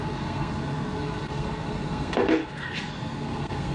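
Steady low room hum, broken about two and a half seconds in by one short, loud vocal sound from a person.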